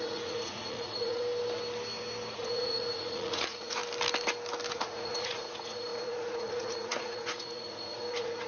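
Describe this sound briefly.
Upright bagless vacuum cleaner running on carpet.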